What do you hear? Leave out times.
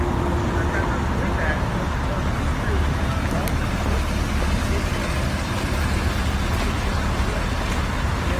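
Steady low rumble of idling police vehicles.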